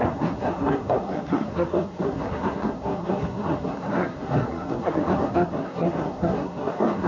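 Beko WTK104121W front-loading washing machine in the wash stage of its Cottons 60 programme: the drum is tumbling the wet, soapy laundry, with water sloshing and splashing in an uneven, continuous rattle.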